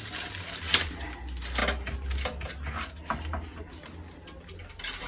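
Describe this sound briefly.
Handling noise as an NZXT Kraken 360 radiator with fans is manoeuvred into a metal PC case: plastic wrapping rustling, with scattered light clicks and knocks of the radiator and fan frames against the case.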